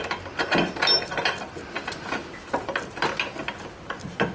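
Steel parts of a blacksmith's post vise clicking and clinking as it is reassembled by hand, in a series of irregular short clicks and knocks.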